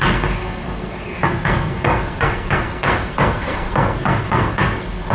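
Chalk tapping on a blackboard while characters are written: a run of short sharp taps, several a second, with a pause of about a second near the start.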